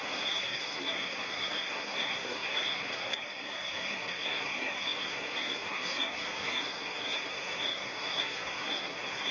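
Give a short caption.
Steady night-time chorus of insects with one continuous, high, regularly pulsing trill, over a faint crackle of a wood campfire.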